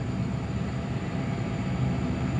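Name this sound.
freight train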